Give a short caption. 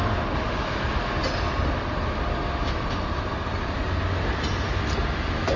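Slow-moving shunting tractor and diesel locomotive on depot track: a steady low engine rumble with a few faint clanks.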